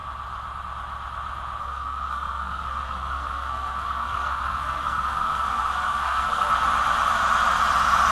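Diesel power car of an InterCity 125 High Speed Train (HST 43036) departing and drawing alongside, its engine sound steady and growing steadily louder as it closes in.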